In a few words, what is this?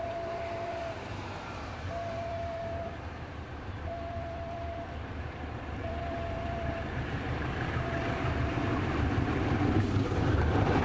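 passenger train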